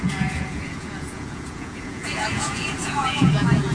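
Indistinct voices, faint at first and clearer and louder in the second half, over a steady low vehicle rumble.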